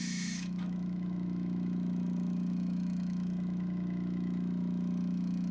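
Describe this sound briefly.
RBG blade grinder grinding the edge of a wavy mulch mower blade.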